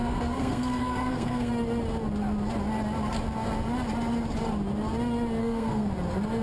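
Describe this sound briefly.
Renault Clio R3 Maxi rally car's 2.0-litre four-cylinder engine heard from inside the cabin at full stage pace, revs rising and falling continuously.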